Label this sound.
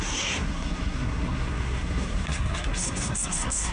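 cat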